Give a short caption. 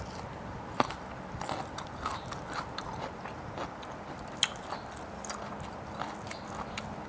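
Close-miked chewing of crispy-skinned chicken, with small wet crackles and clicks as the skin and meat are torn apart by hand.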